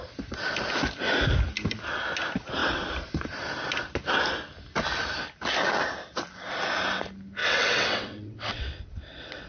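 A person breathing hard and fast while climbing steep stone steps, with a loud puff about once a second. Faint footfalls tap on the stone between the breaths.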